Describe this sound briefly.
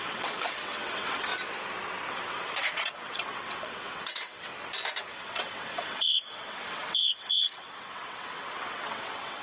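Puffed-rice pressure popper being worked: a steady rushing noise with metal clanks and clicks.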